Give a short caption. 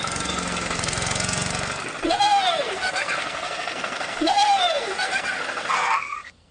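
Tractor engine running in two long stretches.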